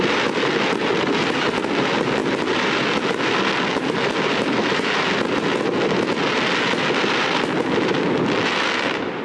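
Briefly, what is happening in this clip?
Fireworks display: a dense, continuous barrage of bangs and crackle from aerial shells and rising comets.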